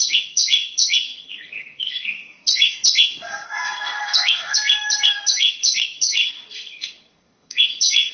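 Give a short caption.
Prenjak lumut (tailorbird) singing.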